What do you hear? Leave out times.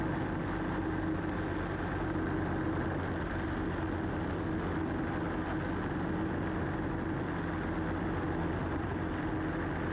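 Paramotor engine and propeller running steadily.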